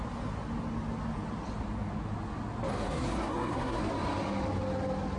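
Steady road-traffic rumble from cars passing on the road below. About two and a half seconds in, the sound jumps louder and a steady hum-like tone joins the traffic noise.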